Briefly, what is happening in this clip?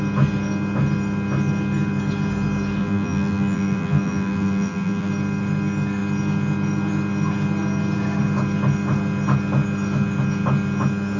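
Steady electrical mains hum from the repair bench, a stack of unchanging tones.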